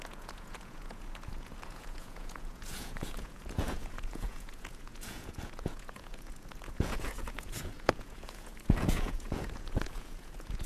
light rain, umbrella, drops, snow, steps, spoken words ...
Maribor, Slovenia, 24 February 2013